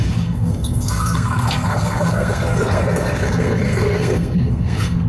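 Water being poured into a cup, a steady filling sound that starts about half a second in and stops near the end.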